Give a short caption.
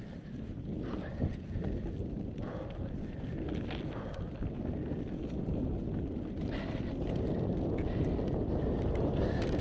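Mountain bike riding fast down a dirt trail covered in dry leaves: steady rush of tyres on dirt and leaves mixed with wind on the microphone.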